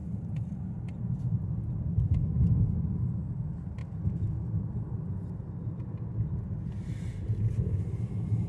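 A car driving, heard from inside the cabin: a steady low rumble of road and engine noise, with a few faint ticks.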